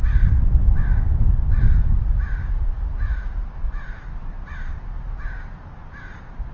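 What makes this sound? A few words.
crow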